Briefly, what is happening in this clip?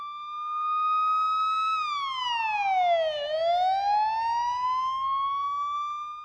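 Police siren wail.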